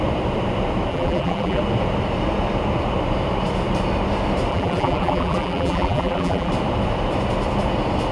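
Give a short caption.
Steady tyre, road and wind noise heard from inside a car cruising on a motorway at about 105 km/h.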